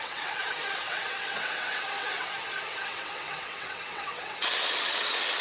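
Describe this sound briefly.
Steam locomotives of the BR Standard Class 2MT and WD 8F types venting steam.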